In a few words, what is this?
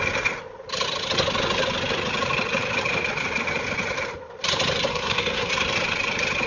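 power tool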